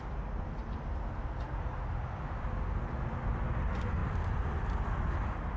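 Steady low rumble of an idling engine with a faint steady hum, growing a little louder about two-thirds of the way through, with a few light clicks.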